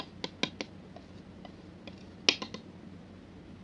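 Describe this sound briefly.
Metal palette knife working thick wet paint on a flat surface: irregular light clicks and sticky taps as the blade presses into and lifts off the paint.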